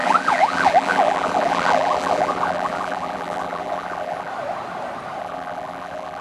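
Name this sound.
siren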